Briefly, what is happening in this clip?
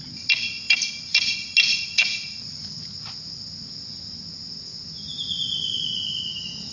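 Steady high insect chorus, with metal camp gear being handled on a steel wire rack.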